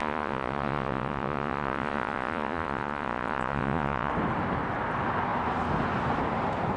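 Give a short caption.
Jet airliner engines: a loud, steady rush of engine noise.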